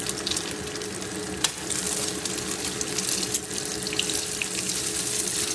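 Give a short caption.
Egg frying in hot oil in a wok: a steady sizzle with scattered crackles and pops, over a steady low hum.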